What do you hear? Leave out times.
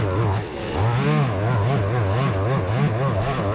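Petrol string trimmer (whipper snipper) running at high revs while cutting long grass.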